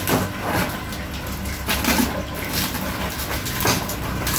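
A few light clicks and knocks as a white PVC tube and its red plastic cap are handled and twisted.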